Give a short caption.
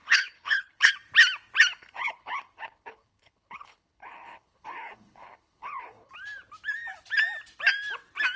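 A litter of young Staffordshire bull terrier puppies whining and squeaking almost without pause.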